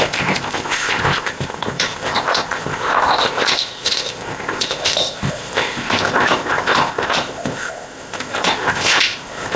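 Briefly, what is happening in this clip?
BMW E39 front door trim panel being pushed and struck by hand onto the door.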